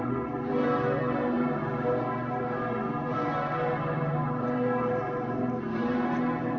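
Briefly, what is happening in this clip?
Several church bells ringing together in a full, overlapping peal.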